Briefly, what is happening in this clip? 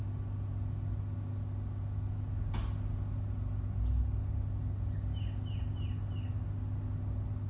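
Steady low vehicle hum.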